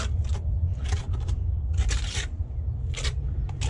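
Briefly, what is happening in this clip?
Mason's trowel scraping and spreading wet mortar on the back of a flagstone, in a quick series of short scrapes.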